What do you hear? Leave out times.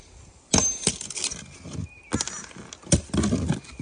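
Hammer striking a steel pry bar driven into plywood roof decking: dozens of sharp metallic blows in quick runs, some ringing high and clear.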